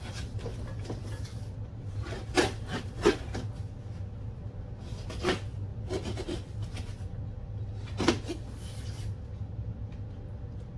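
Large cardboard box being handled: cardboard rubbing and scraping, with a few sharp knocks about 2.5, 3.5, 5.5 and 8.5 seconds in, over a low steady hum.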